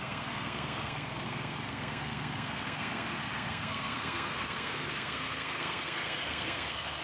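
Bedford truck's engine running with a steady low pulsing beat as the truck drives up and passes close by, getting louder as it comes alongside.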